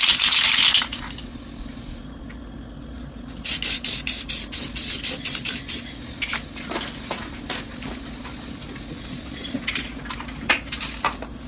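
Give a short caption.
Aerosol spray-paint can hissing in many short bursts.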